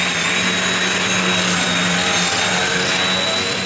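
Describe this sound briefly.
Electric motor and propeller of a foam aerobatic RC model plane running with a steady buzzing drone and a thin high whine over it, echoing in a large hall.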